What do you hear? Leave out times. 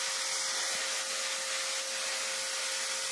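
Pressure washer jetting water onto a wooden garden table.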